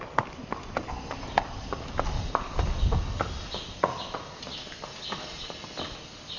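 Appaloosa horse's hooves clip-clopping on brick paving at a walk, an irregular string of sharp hoof strikes as it is led along.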